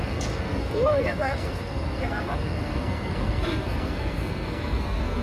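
Steady low street rumble of road traffic, with a short stretch of a woman's voice about a second in.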